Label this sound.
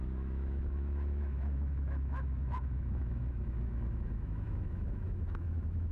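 motorcycle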